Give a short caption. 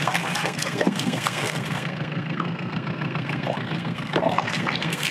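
A large brown trout thrashing and splashing at the water's surface beside the boat, in bursts.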